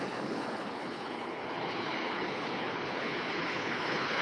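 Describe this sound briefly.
Jet airliner engines running, a loud steady rushing noise.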